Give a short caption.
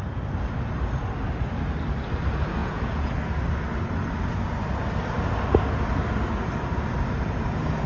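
Street traffic: car engines running and tyre noise, fairly steady throughout.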